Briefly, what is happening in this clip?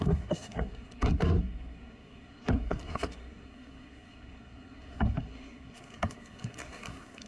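Bagged urethane skateboard wheels being handled in a plastic tote: a run of knocks and thunks as wheels are moved and set against each other and the tote's sides, with crinkling of the plastic bags.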